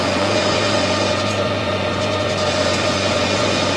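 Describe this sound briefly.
Metal lathe running with a steady motor hum, with a few spanner clicks and a knock as the compound slide is set.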